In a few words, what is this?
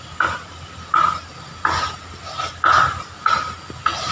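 fishing reel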